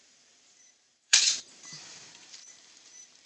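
A single short, sharp noise about a second in, over faint steady hiss with a few soft ticks.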